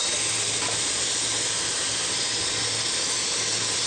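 Rice and mint sizzling in hot ghee in a pressure cooker: a steady, soft hiss. There are two sharp knocks at the very start.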